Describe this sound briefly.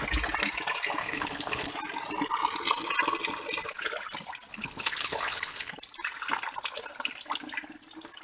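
Spring water pouring from a pipe spout and splashing onto rock.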